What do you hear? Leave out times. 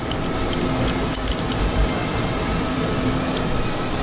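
Machine-shop ambience.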